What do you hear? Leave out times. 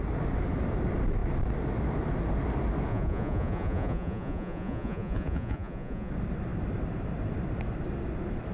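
Typhoon-force wind blowing in strong gusts, buffeting the microphone, with driving rain.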